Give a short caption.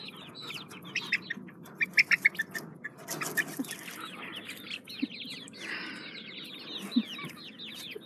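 Young chickens peeping, a steady stream of short, high, falling chirps.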